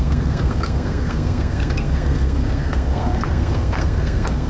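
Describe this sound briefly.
Close-up chewing and biting of crispy fried chicken nuggets, with scattered crunches of the breaded crust over a steady low hum.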